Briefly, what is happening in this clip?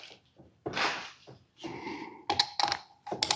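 Irregular clicks, knocks and scrapes of a screwdriver and a plastic two-pole 60 amp circuit breaker being handled as heavy copper wires are fastened into its lugs.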